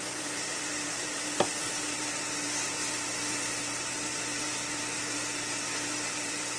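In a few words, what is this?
electrical hum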